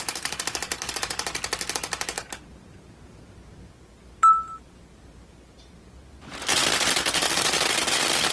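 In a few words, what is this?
split-flap display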